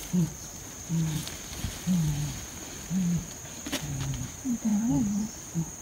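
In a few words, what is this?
animal grunts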